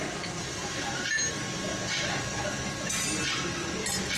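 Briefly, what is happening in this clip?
Hammer striking a steel drift on a tapered roller bearing's cage seated in its outer race, with steel bearing parts clinking as they are handled. A few sharp metallic strikes stand out.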